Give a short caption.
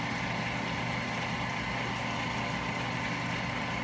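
Steady drone of aquarium pumps and water circulation in fish-holding tanks: a constant low hum and a faint high whine over an even rushing noise.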